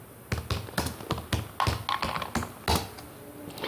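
Typing on a computer keyboard: a quick, uneven run of about fifteen faint key clicks, starting about half a second in and stopping near the three-second mark.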